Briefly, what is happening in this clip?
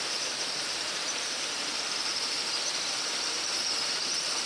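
Steady rush of a thin stream of water falling from above and splashing, with a continuous high-pitched chirring over it.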